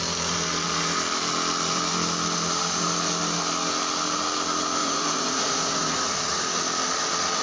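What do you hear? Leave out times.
Dongcheng corded electric jigsaw running steadily, its blade cutting a curve through a thick wooden panel without a pause.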